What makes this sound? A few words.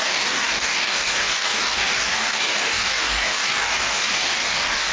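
applause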